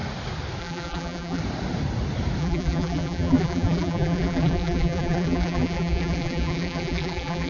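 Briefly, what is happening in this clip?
Sea surf breaking and washing up a pebble beach, with wind buffeting the microphone.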